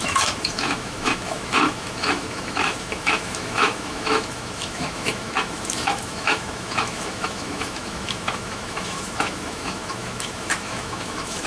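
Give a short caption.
Close-miked eating sounds: crispy fried chicken breading crackling as it is pulled apart and crunched, with wet chewing in between.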